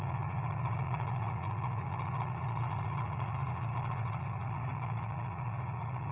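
Tractor engine running steadily with an unchanging low hum as it drives a rear-mounted rotary tiller through the field.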